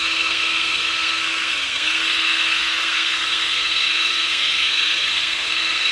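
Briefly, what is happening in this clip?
Small electric motor of a "Spin It Off" black sand magnetic separator wand running with a steady whine.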